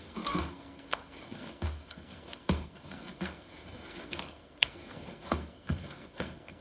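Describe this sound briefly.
Bread dough being kneaded by hand on a countertop.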